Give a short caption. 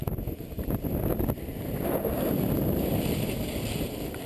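Wind buffeting a GoPro's microphone during a fast run down a snowy ski slope.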